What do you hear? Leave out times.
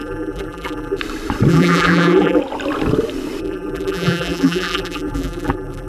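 Muffled underwater sound picked up by a submerged camera: water gurgling and sloshing over a steady hum.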